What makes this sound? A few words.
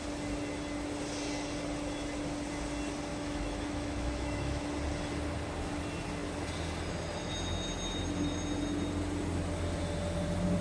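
machinery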